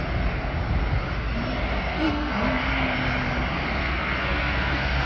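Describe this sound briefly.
Airbus A350-900's Rolls-Royce Trent XWB turbofan engines running steadily at low taxi thrust as the airliner rolls and turns onto the runway, a constant jet whine over a low rumble.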